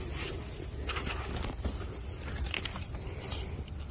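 Insects trilling steadily, a faint high-pitched pulsing chirr, with one sharp click a little under three seconds in.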